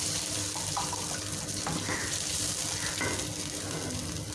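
Tomato purée sizzling in hot oil in a nonstick kadhai, a steady hiss, while a silicone spatula stirs it with a few soft scrapes against the pan. The stirring stops a little after three seconds in and the sizzle carries on.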